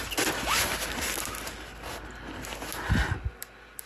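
Clear plastic film over a diamond painting canvas rustling and crinkling as the canvas is handled, with a few light clicks. A soft thump comes about three seconds in, then it goes nearly quiet.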